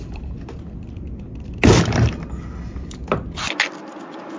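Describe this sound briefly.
Steel tube spark plug wrench and its bar clicking against the drive sprocket nut of a 66/80 cc motorized-bike engine as the nut is turned loose.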